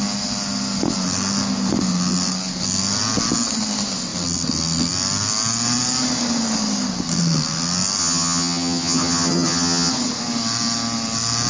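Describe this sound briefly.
Go-kart engine running as the kart laps, its pitch climbing on the straights and dropping into each corner, over and over.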